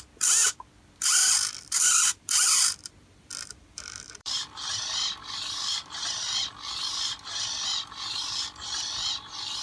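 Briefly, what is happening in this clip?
Hobby servo motors in a 3D-printed InMoov robot head whirring as they drive its plastic gears and linkages.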